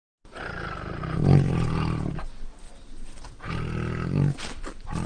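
Big cat roaring, deep and rough: a long roar peaking about one and a half seconds in, a second about four seconds in, and a short last one near the end.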